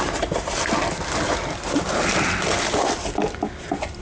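Cardboard packing pieces and a plastic bag being handled: soft rustling, with a few small knocks about three seconds in.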